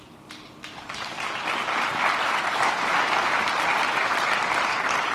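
Audience applauding: a few scattered claps about half a second in, swelling into steady applause.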